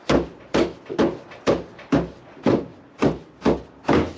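Nine sharp knocks, evenly spaced at about two a second, the last the loudest, as a tool is struck against the duct tube on the side-by-side's CVT belt cover to work it loose.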